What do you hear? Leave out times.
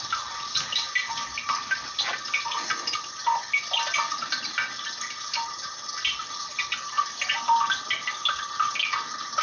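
Ceramic tabletop cascade fountain, water trickling and dripping from jar spouts into the bowls below: a soft, continuous patter of small drips.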